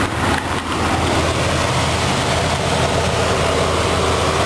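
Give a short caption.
2000 Jeep Grand Cherokee's 4.0-litre inline-six engine idling steadily.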